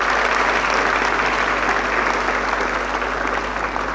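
An audience applauding, many hands clapping steadily and easing off a little toward the end.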